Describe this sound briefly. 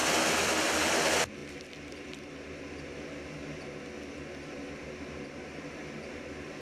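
LCAC air-cushion landing craft running at close range as it crosses the beach, a loud steady noise of gas turbines, lift fans and ducted propellers with several steady tones over a hiss of blown air and sand.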